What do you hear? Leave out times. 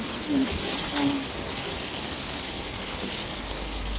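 Rain falling steadily, with a few sharp taps of drops here and there.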